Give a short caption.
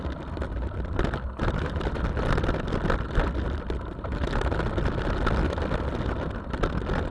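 Steady rushing noise of a bicycle ride on a gravel track: wind buffeting the camera microphone over the rumble of tyres rolling on gravel.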